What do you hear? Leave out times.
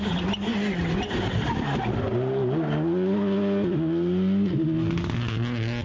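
Rally cars driven flat out on a tarmac special stage, one after another: engines revving hard, pitch climbing through each gear and dropping sharply at every upshift.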